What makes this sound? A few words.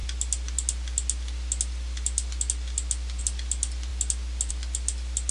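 computer mouse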